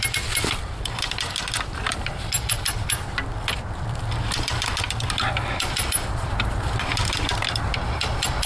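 Hand-lever winch being pumped, its ratchet and pawl clicking in quick metallic runs with each stroke of the lever as it winches a rope tighter under several hundred pounds of load.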